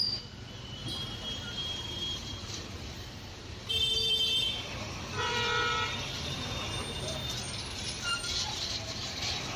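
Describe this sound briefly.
Busy road traffic running steadily, with frequent short vehicle horn toots and background voices.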